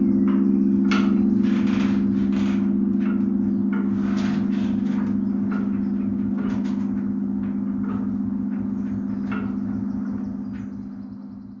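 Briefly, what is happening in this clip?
The low hum of church tower bells (a ring of ten, tenor about 10 cwt) dying away after ringing, with scattered light clicks and knocks from the bells and their frame.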